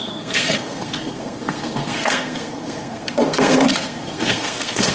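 A few light knocks and scrapes of hands working around the open boot opening of a car, scattered over several seconds, the loudest about three and a half seconds in.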